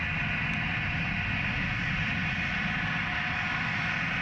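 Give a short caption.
Boeing 777 airliner's twin jet engines running as it rolls down the runway, heard from behind: a steady, even rushing noise.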